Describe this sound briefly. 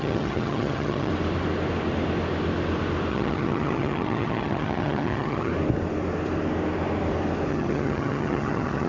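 A steady engine drone that holds one pitch throughout.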